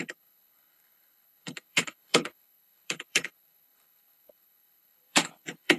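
Computer keyboard keys being tapped in short groups of two or three, with pauses of about a second between groups.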